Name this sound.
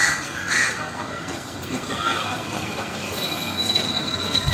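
crow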